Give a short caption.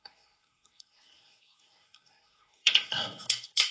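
Wooden rolling pin knocking on a stone chapati-rolling slab while parotta dough is rolled out: a few scattered sharp knocks.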